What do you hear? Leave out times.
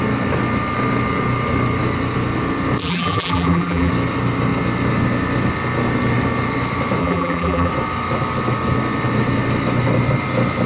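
Richpeace large-format CNC sewing machine running as its sewing head stitches and travels along the gantry: a steady mechanical hum with several constant high whining tones.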